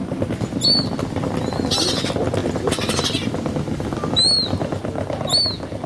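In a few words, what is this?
gull chick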